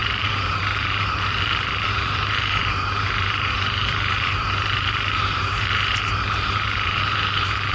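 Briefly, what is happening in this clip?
Chorus of many swamp frogs calling together: rapidly repeated croaks layered over continuous calling, steady throughout.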